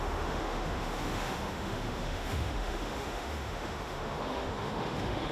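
Storm surf breaking over rocks and against a stone seawall: a steady rush of churning water.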